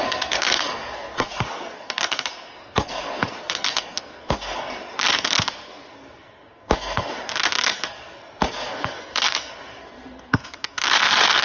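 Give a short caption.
Aerial fireworks going off.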